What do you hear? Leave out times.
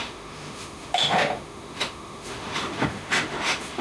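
Scattered knocks and clicks of kitchen things being handled while rice is fetched and served.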